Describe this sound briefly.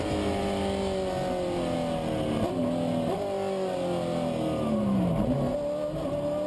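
In-car sound of a 1960s Ford Mustang race car's engine at racing pace, its revs repeatedly climbing through the gears and falling back.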